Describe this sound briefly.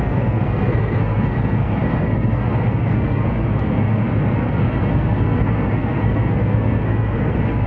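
Steady running noise inside the passenger cabin of a Taiwan High Speed Rail 700T train at speed: an even low rumble and rush.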